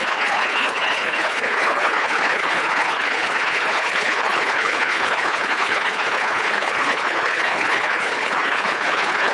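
A large audience applauding steadily, a dense, sustained clapping that neither builds nor fades.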